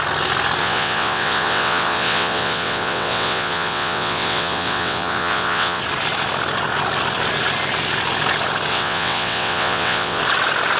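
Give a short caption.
British Rail Class 33 diesel locomotive's Sulzer eight-cylinder engine running under power, heard from a carriage window over the continuous rush of the train's wheels on the rails.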